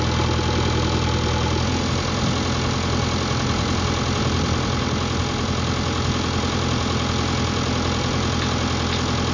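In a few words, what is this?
backhoe engine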